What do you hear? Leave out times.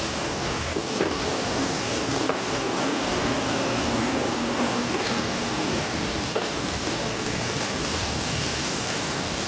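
Water jets of a train-washing plant spraying steadily against the side of a slowly passing electric commuter train, a loud, even hiss. A few sharp clicks sound through it.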